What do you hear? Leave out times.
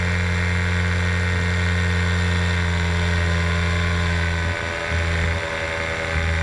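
Paramotor engine running steadily in flight.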